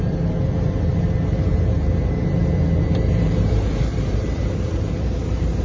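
Helicopter engine and rotor noise, a steady loud rumble with a constant hum; a low tone in it drops away about three and a half seconds in.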